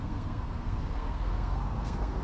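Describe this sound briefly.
Street traffic.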